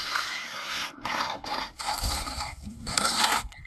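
Mason's trowel scraping and spreading cement mortar along the top of a concrete-block wall, in a run of rough strokes with short breaks between them.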